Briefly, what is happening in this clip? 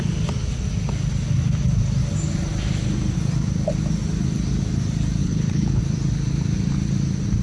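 Forest ambience: a steady high-pitched insect drone over a low background rumble, with a few faint clicks.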